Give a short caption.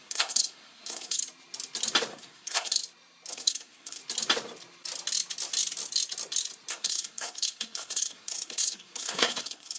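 A come-along lever chain hoist being ratcheted.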